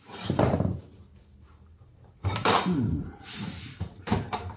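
Vinyl plank flooring being handled and pushed into place on a wooden subfloor: a short scrape, quiet, then a sharp knock about two and a half seconds in, a brief sliding hiss, and a few light clicks near the end.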